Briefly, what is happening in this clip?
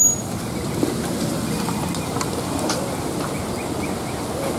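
Steady outdoor background noise with faint chirping and a few light clicks.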